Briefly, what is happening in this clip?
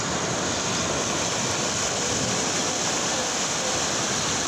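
Surf breaking and washing up a sandy beach.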